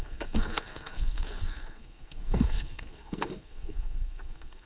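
Jangling rattles and knocks as a just-landed smallmouth bass thrashes in the boat with a rattling lipless crankbait (Strike King Red Eye Shad) hooked in it, over a low rumble. The jangling is thickest in the first two seconds, and there is a heavier knock a little past halfway.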